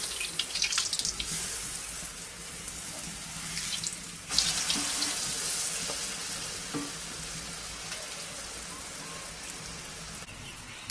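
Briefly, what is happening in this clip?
Flatbread frying in a wide pan of hot oil over a wood fire: a steady sizzle with small crackles.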